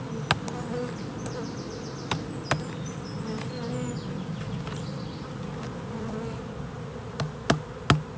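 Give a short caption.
Honeybees buzzing in a steady hum around an open hive, with scattered sharp wooden knocks and clicks as the hive frames are handled.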